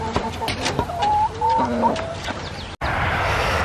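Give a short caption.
Chicken clucking beside a feed bucket.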